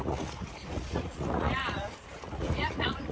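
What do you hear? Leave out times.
Wind rumbling on the microphone.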